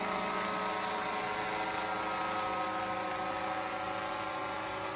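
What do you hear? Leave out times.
A motorised sprayer running steadily with a many-toned machine hum.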